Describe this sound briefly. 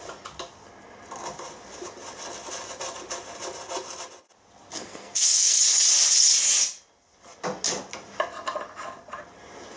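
Hand reassembly of a milling machine's one-shot lube oil pump: small metallic clicks, knocks and scrapes as a screwdriver turns the screws of the reservoir lid.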